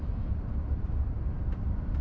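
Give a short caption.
VDL Futura coach driving on the motorway: steady low rumble of engine and road noise heard from the driver's seat.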